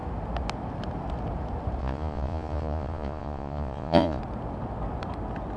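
An Olympic recurve bow is shot: one sharp snap with a brief ring, about four seconds in, over a faint steady outdoor background.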